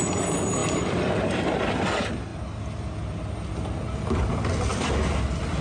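New Way rear-loader garbage truck's engine running steadily while trash is thrown into its rear hopper, with a few sharp knocks and bangs in the second half as a bag and then a cart's load go in.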